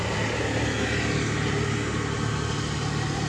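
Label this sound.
vehicle engine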